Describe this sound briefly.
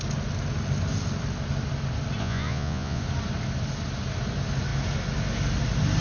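Engine and road noise heard from inside a moving car's cabin.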